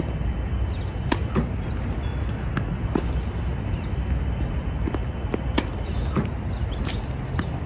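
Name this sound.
tennis racket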